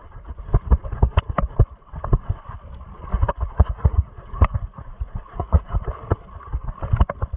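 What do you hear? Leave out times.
Mountain bike rolling over a rough trail, with irregular knocks, clatters and low thumps from the tyres and frame hitting bumps, over a continuous rumble of rolling noise.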